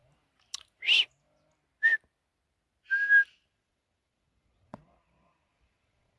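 A person whistling three short, loud, breathy whistles about a second apart, the last held a little longer at one steady pitch.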